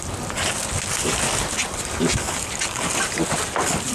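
A miniature Jersey heifer shifting about in a livestock pen: scattered scuffling and small knocks, a short low grunt a little past halfway, and a sharp knock near the end.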